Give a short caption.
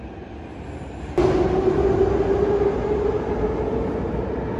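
A Kyiv Metro train running at the station.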